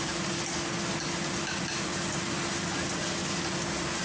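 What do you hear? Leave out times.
Steady hum of a kitchen range-hood fan mixed with food sizzling in a pan, and a few light clinks of a spoon against cookware.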